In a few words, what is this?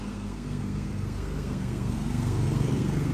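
vehicle engine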